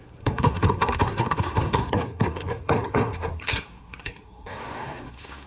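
Knife chopping on a wooden cutting board: a quick, irregular run of knocks for about three seconds, then a pause and a faint scraping near the end.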